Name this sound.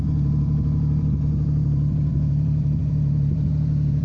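car engine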